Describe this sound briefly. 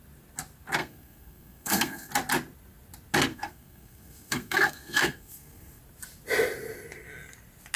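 Irregular mechanical clicks and clunks from a Pyle PT-659DU dual cassette deck as its transport buttons are pressed and a cassette is handled in its tape well.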